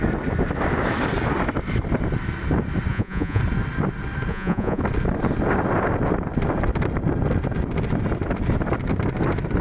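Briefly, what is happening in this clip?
Wind rushing over the microphone, together with road noise from a moving open-sided e-bike. It is a steady, loud rush, heaviest in the low range.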